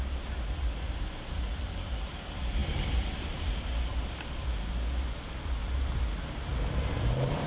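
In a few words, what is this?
car engine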